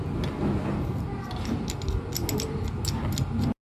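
Plastic data-logger pole clamp being handled and its screw knob turned, giving small clicks and rattles that crowd together in the second half. The sound cuts off abruptly near the end.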